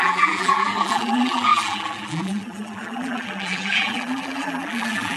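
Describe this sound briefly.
Drift car sliding: the engine revs rise and fall while the tyres squeal and skid.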